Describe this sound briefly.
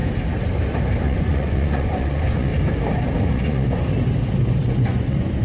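Narrow-gauge train rolling slowly past: coaches and wagons running over the rails with a steady low rumble.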